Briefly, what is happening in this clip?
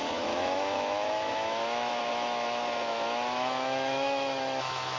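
Gas chainsaw cutting through a log, its engine note dipping several times as the chain bites.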